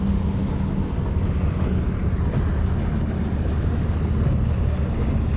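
Wind buffeting the microphone over open water, with waves and a steady low hum.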